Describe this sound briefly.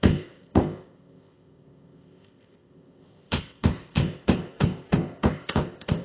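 Rubber mallet pounding lump charcoal wrapped in a cloth T-shirt on a concrete floor, crushing it into small pieces. Three blows.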